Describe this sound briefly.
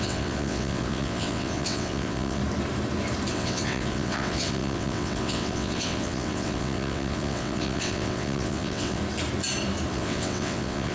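Batter being mixed by hand in a bowl: scattered light taps and clicks.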